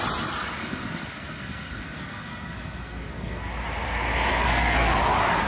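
Traffic going by on a busy road, with one vehicle passing louder about four and a half seconds in.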